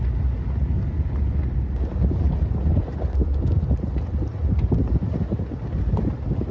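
Wind buffeting the microphone from a moving car, over the low rumble of the car on the road, with scattered short crackles.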